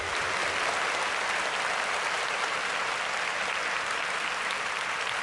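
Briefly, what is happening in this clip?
Crowd applauding: steady clapping of many hands.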